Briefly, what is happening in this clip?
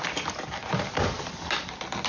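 Small cardboard toy-car box being opened by hand: irregular rustling, crinkling and tearing of the card and its insert tray, broken by sharp snaps and clicks.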